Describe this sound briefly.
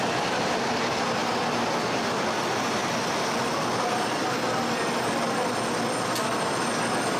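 Shinkansen bullet train moving along the station platform, a loud, steady rushing of running gear and train noise with a faint steady hum.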